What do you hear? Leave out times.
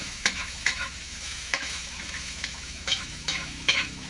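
A metal spatula scraping and clattering against a wok as vegetables are stir-fried, over a steady sizzle of frying.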